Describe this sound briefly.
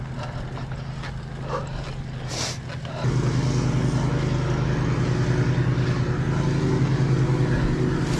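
Mountain bike being ridden.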